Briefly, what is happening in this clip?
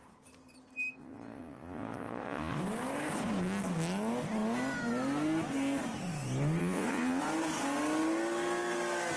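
Rally cars' engines revving hard through hairpin bends, the pitch climbing and dropping again and again with throttle and gear changes, one car after another with abrupt cuts between them. Tyres squeal as the cars slide sideways.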